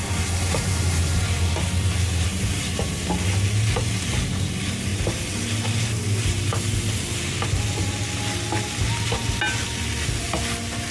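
A wooden spatula stirs sliced okra through a masala in a non-stick pan, over a faint sizzle. The spatula knocks and scrapes against the pan irregularly, with the sharpest knock about nine and a half seconds in, above a steady low hum.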